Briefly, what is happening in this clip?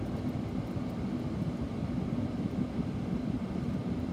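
Steady low rumble of road and engine noise heard from inside a moving vehicle's cabin.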